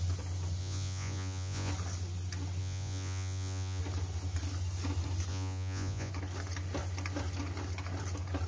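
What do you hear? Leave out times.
Steel spoon stirring and scraping mashed potato halwa against a metal kadhai, with frequent irregular scrapes and clinks of the spoon on the pan. A steady low hum runs underneath.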